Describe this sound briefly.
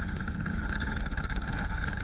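Dirt-track race car's engine running hard at racing speed, heard from inside the cockpit.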